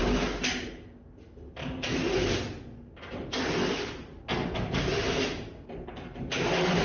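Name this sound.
power drill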